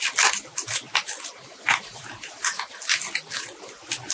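Foam fruit netting crinkling and crackling as fingers squeeze and roll it into a flower: short, irregular rustles, with one sharper crackle about two seconds in.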